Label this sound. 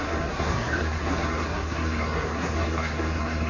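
tractor engine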